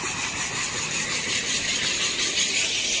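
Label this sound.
fountain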